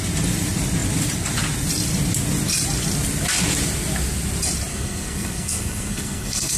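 Steady low rumble of a passenger train pulling away over the rails, with scattered clicks and rattles, one sharper click about halfway, as bicycles are wheeled across the tracks.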